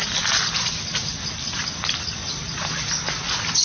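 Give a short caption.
Insects droning with one steady high-pitched tone, over light crackles and rustles of dry leaf litter.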